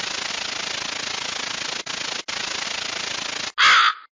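A steady, rapid buzzing rattle with a few brief breaks, cut off about three-quarters of a second before the end by one loud crow caw.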